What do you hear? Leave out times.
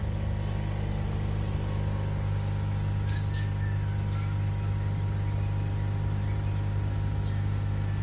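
Steady electric hum of the air pumps that drive the biofloc ponds' aeration.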